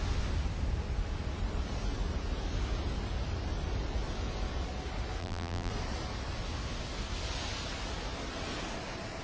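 Steady roar of a giant ocean wave and wind, with heavy wind noise on the microphone and a strong low rumble; the hiss swells about two-thirds of the way through as the wave breaks into whitewater.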